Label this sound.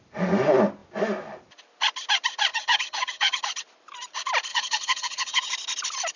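handsaw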